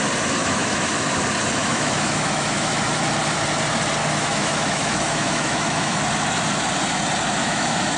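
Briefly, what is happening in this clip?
Kubota tractor's diesel engine and the shaft-driven threshing machinery of a pull-type combine running steadily together while harvesting rice.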